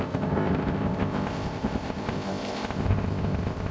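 DJI quadcopter drone's motors and propellers humming steadily, picked up by the camera it carries, with wind noise on the microphone. The pitch wavers and shifts about three seconds in.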